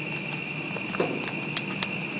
Beulah Park SA, Australia - Two Chickens
Two chickens at sunset. Recorded on iphone.
24 December